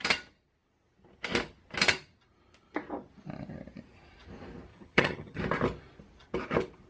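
A series of irregular metallic clicks and knocks as the trigger group of a Remington 11-87 shotgun is worked back up into its receiver by hand.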